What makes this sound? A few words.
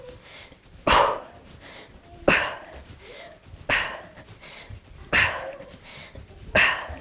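breathing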